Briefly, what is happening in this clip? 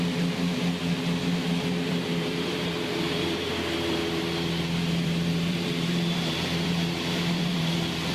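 Twin piston engines and propellers of a light twin-engine aircraft running steadily, heard from inside the cabin as a loud, even drone with a faint pulsing in its hum, over a steady rush of air.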